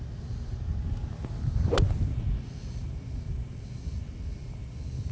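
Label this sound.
golf club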